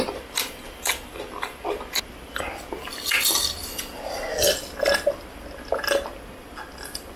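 Close-miked mouth sounds of a person chewing a last mouthful of noodles with his mouth closed: soft wet smacks and clicks at irregular intervals, with one sharp click about three and a half seconds in.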